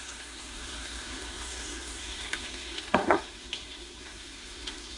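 Chopped garlic hitting hot cooking oil in a small frying pan: a sudden, loud sizzle as it goes in, settling into a steady sizzle that eases slightly in the second half. A brief squeak about three seconds in.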